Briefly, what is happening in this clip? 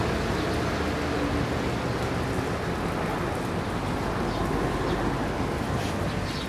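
Steady rain falling on wet pavement.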